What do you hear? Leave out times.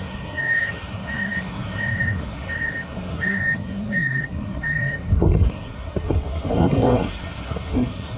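A John Deere motor grader reversing.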